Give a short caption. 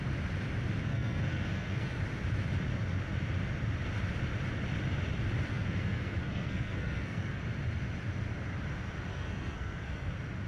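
Wind rushing over the microphone and tyre road noise from a Volta BCN Sport electric motorcycle riding at speed, with no engine note.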